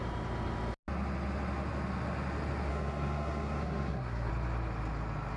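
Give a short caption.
Heavy tow truck's engine running steadily.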